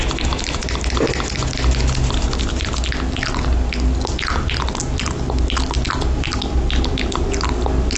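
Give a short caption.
Close-miked ASMR mouth sounds.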